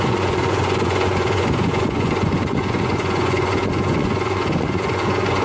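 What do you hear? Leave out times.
A pen-turning lathe running with a steady hum while an ebonite pen blank is hand-turned.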